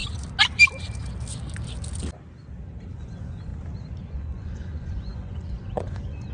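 Outdoor ambience: a steady low rumble with faint, scattered bird chirps. Two short, sharp chirps about half a second in are the loudest sounds. The background changes abruptly a little under two and a half seconds in.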